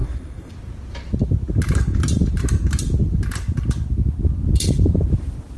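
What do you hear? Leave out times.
Hunter Vista ceiling fan with an AirMax motor running, a faint steady hum.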